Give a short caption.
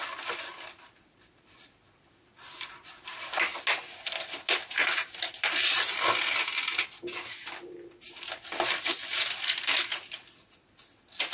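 Paper pages rustling and crinkling in scattered bursts as a journal signature is handled and sewn into its cover with needle and thread.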